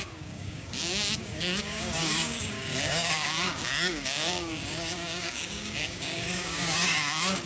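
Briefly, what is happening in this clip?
Several 50cc motocross bikes racing, their small engines buzzing and revving up and down in pitch as the riders work the throttle over the dirt track.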